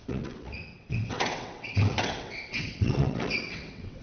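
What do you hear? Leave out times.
Squash rally: rackets striking the ball and the ball smacking off the court walls in a steady back-and-forth of sharp hits, echoing in the hall. Between the hits come short squeaks of shoes on the wooden court floor.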